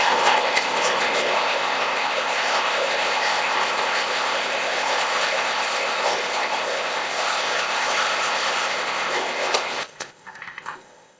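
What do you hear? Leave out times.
Drill press motor running steadily, drilling a pilot hole in steel square tubing.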